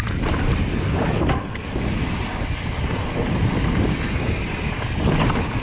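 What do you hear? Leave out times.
Wind rushing over the microphone with knobby tyres rumbling over a dirt trail and the bike rattling, as a mountain bike rides downhill at speed. Steady throughout, with a few sharper knocks and clicks from bumps.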